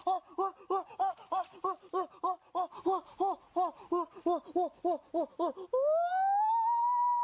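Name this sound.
human voice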